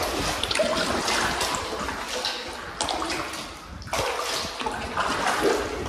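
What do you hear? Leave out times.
Water splashing and swirling around a canoe as a paddle is stroked through it.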